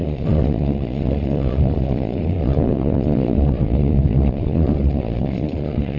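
Wind buffeting a rider-mounted camera's microphone, mixed with a downhill mountain bike's tyres and frame rattling over a dry dirt trail at speed. The noise is loud, choppy and steady.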